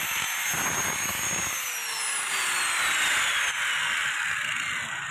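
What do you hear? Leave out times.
Angle grinder grinding the worn, grooved inner braking surface of a scooter's steel brake drum, resurfacing it. The motor's high whine holds steady.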